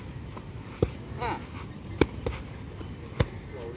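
Boxing gloves smacking into focus mitts during pad work: three loud, sharp smacks about a second apart, with a few lighter hits between them.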